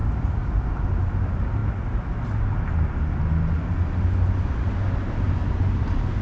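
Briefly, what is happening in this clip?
Road traffic passing close by.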